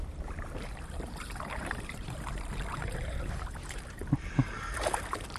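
Splashing of a hooked pike as it is reeled across the water toward the boat, with a louder splash just before the end and two soft knocks shortly before it. A low wind rumble on the microphone lies under it all.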